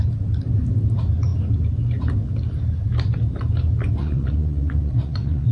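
A person chewing a soft taro mochi with the mouth close to the microphone: small wet clicks and smacks, irregular, over a steady low hum.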